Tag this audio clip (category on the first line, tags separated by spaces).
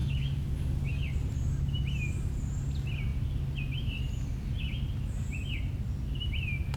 Soundscapes > Nature
Birds Environment Forest Nature Peaceful Soundscape